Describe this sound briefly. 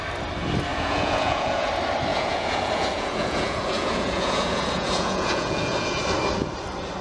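An Airbus A330-343 with Rolls-Royce Trent 700 jet engines at take-off power, climbing out overhead with a loud, broad roar.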